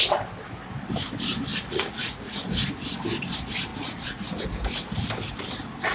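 A whiteboard eraser wiped quickly back and forth across a whiteboard: a faint rubbing hiss in rapid strokes, about four or five a second.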